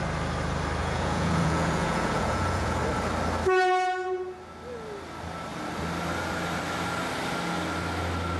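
Class 153 diesel railcar running as it comes through the station close by, with one short horn blast about three and a half seconds in, the loudest moment. The sound cuts off suddenly near the end.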